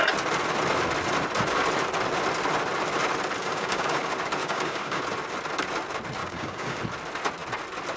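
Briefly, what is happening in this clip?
Heavy rain drumming on a truck's roof and windshield, heard from inside the cab, slowly getting quieter.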